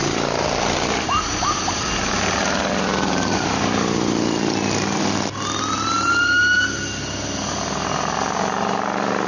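Harley-Davidson touring motorcycles riding past on a road, engines running, with a siren-like tone rising in pitch about a second in and again about five and a half seconds in.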